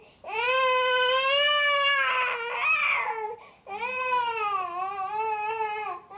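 A baby crying: two long, high-pitched cries, each a couple of seconds, followed by a short third cry near the end.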